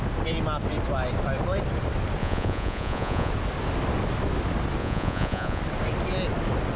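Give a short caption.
Shallow surf washing up and over the sand, rising and falling as each wave comes in, with wind buffeting the microphone in a steady low rumble.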